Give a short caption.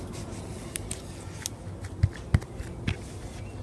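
Purple slime, softened in hot water, being stretched and kneaded by hand, giving faint, irregular small clicks and pops.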